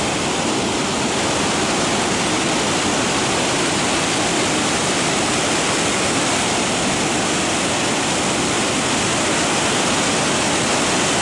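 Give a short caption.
Water spilling over the crest of a concrete dam and falling onto the rocks of the gorge below: a loud, steady rush of falling water.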